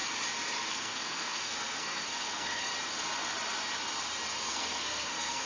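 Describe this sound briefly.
Sawmill band saw cutting lengthwise through a large log as the carriage feeds it past the blade, a steady high-pitched rasping hiss.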